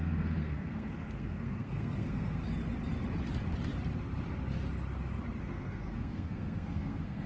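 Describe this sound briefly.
Volvo B9S articulated bus heard from inside the cabin while under way: its Volvo D9B diesel engine runs with a deep hum over steady road noise.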